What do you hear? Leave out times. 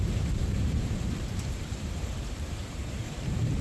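Thunder rumbling over steady rain.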